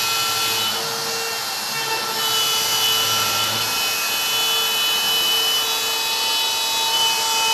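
Benchtop CNC router's 1-horsepower router motor spinning a 1/4-inch straight bit as it cuts through quarter-inch walnut plywood: a steady whine and hiss with a few thin tones that come and go as the machine moves along the cut.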